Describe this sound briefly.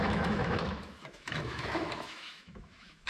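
Hand-cranked wooden rod binder being turned, winding thread tight around a freshly glued split-bamboo fly-rod blank.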